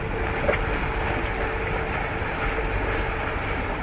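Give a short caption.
Steady wash of water around a classic wooden electric motorboat under way.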